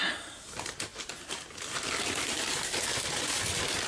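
Plastic packaging crinkling and rustling as it is handled, a dense run of small crackles that builds from about one and a half seconds in and fades right after the end.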